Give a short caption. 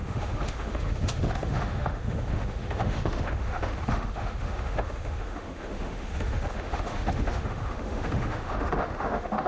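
Wind buffeting the microphone and a steady low rumble as an electric mountain bike rides down a rough dirt trail, with tyres on dirt and frequent rattles and knocks from the bike over the bumps.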